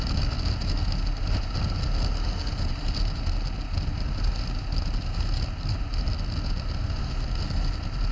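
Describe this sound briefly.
Motorcycle riding through slow freeway traffic: steady wind rush over the microphone with the engine and road rumble underneath, and no big changes.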